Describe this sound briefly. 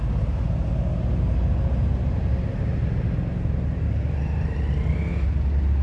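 Cambodian tuk-tuk, a motorcycle pulling a passenger carriage, with its engine running and a steady low rumble heard from the carriage.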